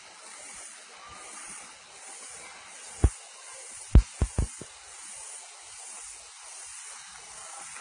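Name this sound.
insects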